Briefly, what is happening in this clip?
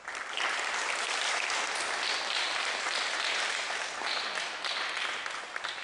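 A church congregation applauding.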